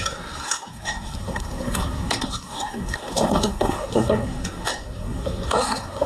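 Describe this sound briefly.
Eating by hand from steel plates: fingers mixing and scooping fish curry and rice, with irregular sharp clinks of a metal serving spoon against a metal pot and plates.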